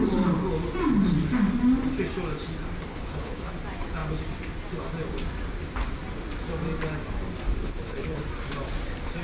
Mackay Memorial Hospital, Taipei City - in the hospital
in the hospital, Binaural recordings, Zoom H4n+ Soundman OKM II
Taipei City, Zhongshan District, 馬偕醫院, 20 January, ~17:00